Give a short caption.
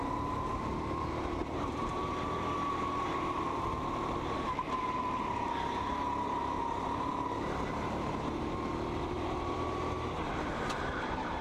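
Go-kart engine running hard around a track, heard from the driver's seat, its pitch rising on the straights and dropping as the driver lifts off for corners, over a steady rushing noise.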